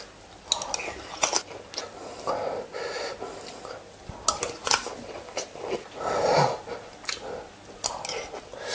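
Close-up chewing of sauce-coated balut (boiled fertilised duck egg), with irregular mouth clicks throughout and one louder stretch about two thirds of the way through.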